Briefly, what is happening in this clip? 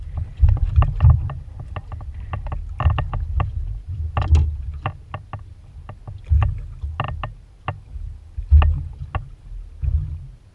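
Water slapping against the hull of a small aluminium boat in uneven low thuds, with several louder knocks, mixed with irregular sharp clicks.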